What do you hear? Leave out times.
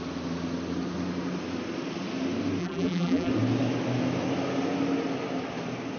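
Porsche Panamera Turbo's twin-turbo V8 running as the car pulls away slowly through an underground parking garage.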